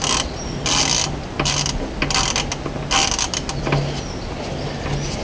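Ratchet wrench clicking in repeated short bursts as it works the oil sump drain plug loose on a Ford 2.0 TDCi diesel engine, just before the oil starts to drain.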